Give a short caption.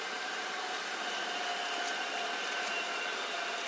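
Trenitalia regional train pulling slowly into the station: a steady rolling rumble with a thin whine that falls slightly in pitch as it slows, growing a little louder.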